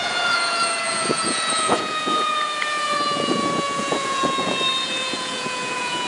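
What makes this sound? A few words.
siren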